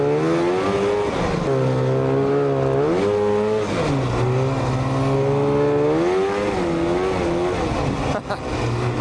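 1995 Polaris Indy Trail 500 snowmobile's two-stroke engine running under way, its pitch climbing and dropping several times as the throttle is worked, then holding steadier near the end.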